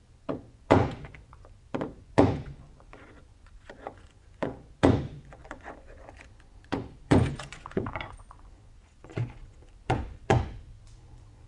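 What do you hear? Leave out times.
Ball-peen hammer striking and breaking the glass lens out of a Ford sport mirror's lens assembly: about fifteen sharp knocks at irregular intervals, with glass cracking. The glass is broken out to reach the worn ball-and-socket joint behind it.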